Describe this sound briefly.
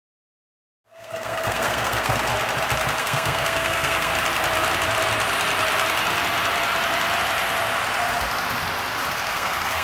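Proto 2000 GP20 model diesel locomotive running steadily on a model railroad with a train of freight cars.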